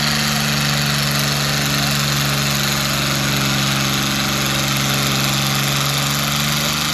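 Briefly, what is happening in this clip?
Farm-stock tractor's engine pulling a weight-transfer sled under full load, a steady, loud drone that drops slightly in pitch late in the pull.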